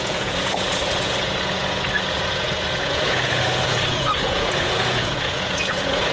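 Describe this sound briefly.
John Deere 2038R compact tractor's diesel engine running steadily as the tractor creeps forward with its loader grapple.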